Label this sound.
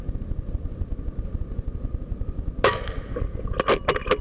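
air rifle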